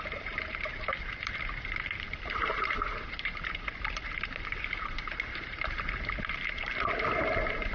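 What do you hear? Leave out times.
Muffled underwater sound heard through a GoPro HD Hero 960's waterproof housing: steady watery sloshing and hiss with scattered clicks and crackles.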